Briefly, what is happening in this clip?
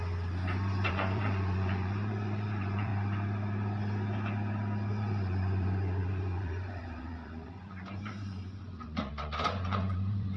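Hitachi EX200 excavator's diesel engine running under changing load.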